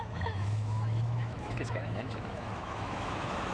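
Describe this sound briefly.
Steady road noise of a ride over cobblestones in city traffic: rolling rumble and rattle.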